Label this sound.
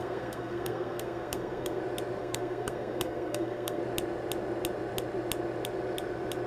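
spark gap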